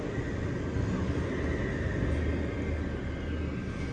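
ThyssenKrupp scenic traction elevator car traveling in its glass hoistway: a steady low ride rumble with a faint high tone that fades, the rumble easing near the end.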